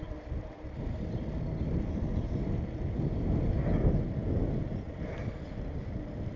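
Wind buffeting the microphone of a camera on a moving electric bicycle: an uneven, gusting rumble.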